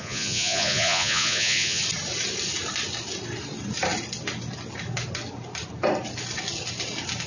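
Water poured into a hot pan of rice and leeks for about two seconds, then a wooden spoon stirring and knocking against the pan, with one sharper knock near the end.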